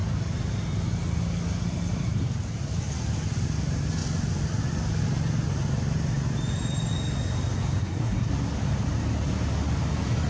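Steady low rumble of outdoor background noise, with a brief high-pitched whistle about six and a half seconds in.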